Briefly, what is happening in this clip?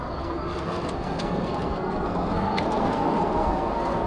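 Riding noise from a bicycle on a bumpy paved path: steady wind rumble on the microphone and tyre noise. Short rattles and knocks come from bumps in the path, over a faint whine that rises and falls in pitch.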